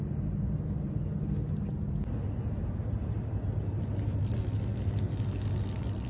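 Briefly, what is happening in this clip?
Crickets chirping in a steady, even series of high pulses, over a low steady hum.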